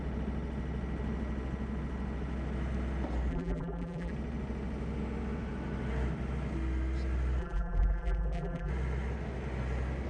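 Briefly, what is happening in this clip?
John Deere 325 skid steer loader's diesel engine running steadily with a deep drone, with a few short whines heard over it.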